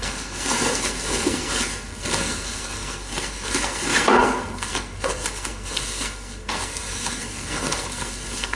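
Plastic packaging bags rustling and crinkling as juicer parts are unwrapped, with one sharp knock about four seconds in.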